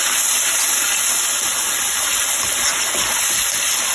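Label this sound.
frying pan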